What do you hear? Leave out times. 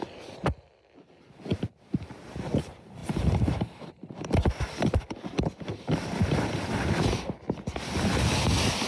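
Handling noise on a covered-over microphone: scattered knocks and rubs.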